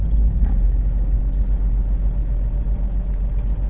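A steady, loud low rumble with no clear events in it, like a background engine or traffic noise.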